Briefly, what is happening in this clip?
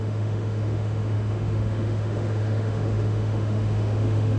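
Continuous carbonization plant running.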